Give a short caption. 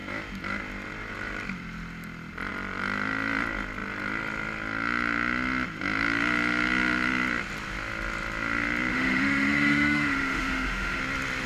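Dirt bike engine, heard from the rider's own seat, revving up and down as the throttle is rolled on and off.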